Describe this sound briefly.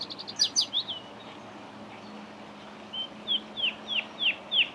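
A songbird singing.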